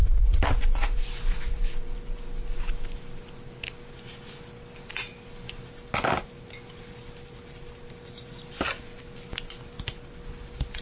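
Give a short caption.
Metal parts of a KT100 two-stroke kart engine clinking and knocking as they are handled and fitted by hand on a workbench, with scattered sharp taps.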